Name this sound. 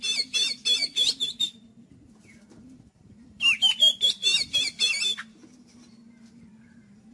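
magpie-robin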